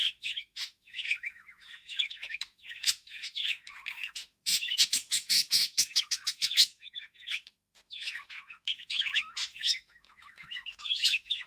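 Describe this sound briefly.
Pet budgerigars warbling and chirping in fast, continuous chatter.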